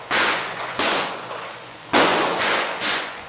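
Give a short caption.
Gunshots on an indoor firing range: about thirty sharp cracks, singly or in quick strings of two to four, each with a short echo off the range walls.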